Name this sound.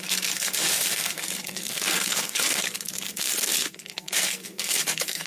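plastic crinkling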